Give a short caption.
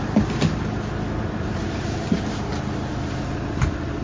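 A few light knocks and clicks over a low steady hum.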